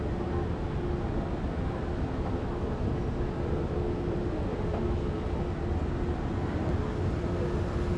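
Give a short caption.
Long mall escalator running, a steady low mechanical rumble with a constant hum tone, heard from on the moving escalator.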